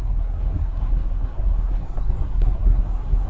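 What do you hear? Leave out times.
A steady low rumble.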